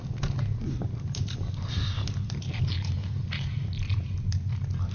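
Foley of someone biting and chewing meat off a drumstick: a run of short, irregular clicks and crunches over a steady low hum.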